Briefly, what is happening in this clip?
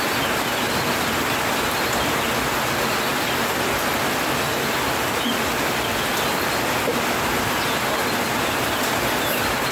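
Heavy rain falling steadily on dense foliage and a corrugated metal roof, an even hiss.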